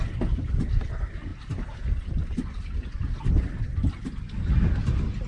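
Wind buffeting the microphone in an uneven low rumble, with water lapping and trickling against a small boat's hull and scattered faint clicks.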